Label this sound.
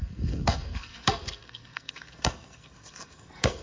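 ball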